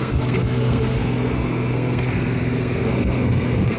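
Suzuki outboard motor running steadily at trolling speed, a constant low hum, over the rush of the boat's wake. Gusts of wind buffet the microphone, heaviest near the end.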